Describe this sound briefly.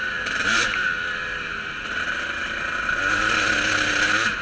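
Dirt bike engine running on a rough trail, its pitch rising and falling as the throttle opens and closes, with knocks and rattles from the bumpy ground.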